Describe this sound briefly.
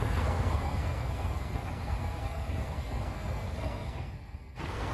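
E956 ALFA-X test Shinkansen passing at high speed.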